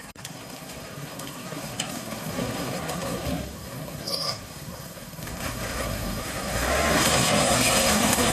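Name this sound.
truck engine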